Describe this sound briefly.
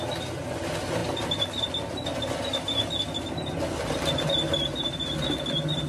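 Electric grinding mill running with a steady low hum while it grinds dry lumps into powder.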